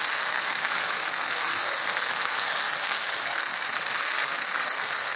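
Fireworks display: a dense, steady crackling and hissing from many rising rockets at once, with no single loud bang standing out.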